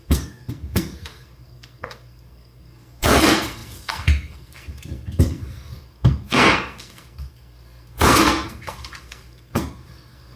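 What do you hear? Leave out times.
Hardwood flooring being fastened: repeated sharp knocks of a mallet striking a pneumatic flooring stapler and the floorboards, each blow on the stapler driving a staple into the board's tongue.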